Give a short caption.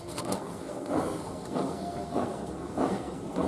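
Steam-hauled heritage train running, heard from an open carriage window.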